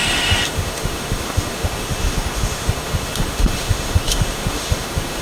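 Light clicks and taps of hands handling small metal parts at a stopped wood lathe, scattered through the second half. They follow a short ringing tone just under a second long at the start.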